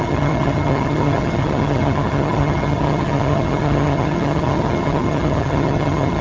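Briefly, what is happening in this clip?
Steady cockpit noise of an airliner on approach: a constant rush of airflow and engine hum, with a few faint steady tones running through it.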